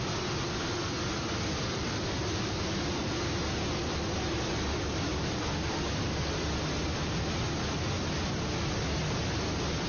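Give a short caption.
CNC router spindle machining a wooden door panel: a loud, steady hiss with faint whining tones underneath.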